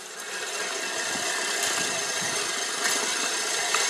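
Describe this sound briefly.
Troy-Bilt 18-inch Revolution Quiet Cut push reel mower rolling over grass, its spinning reel blades whirring and ticking as they cut.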